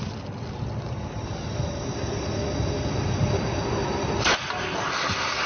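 Nitrogen gas rushing out of an air-conditioner's refrigerant line during a flush: a steady hiss with a faint high whistle that slowly grows louder, and one sharp burst about four and a half seconds in. The gas is blowing leftover compressor oil out of the system.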